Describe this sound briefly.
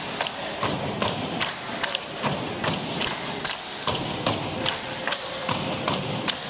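Tinikling poles being struck on the wooden gym floor and knocked together by the seated pole holders, a steady, even rhythm of sharp knocks.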